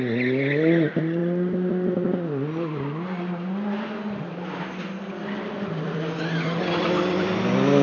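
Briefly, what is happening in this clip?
Citroën C3 R5 rally car's 1.6-litre turbocharged four-cylinder engine revving hard on track.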